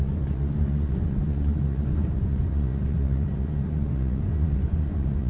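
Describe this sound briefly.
Airbus A380-800's engines heard from inside the cabin.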